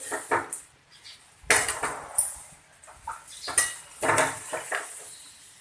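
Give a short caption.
Perforated steel skimmer clinking and scraping against an aluminium frying pan, about a dozen separate knocks, as the fried dough balls are turned and scooped out.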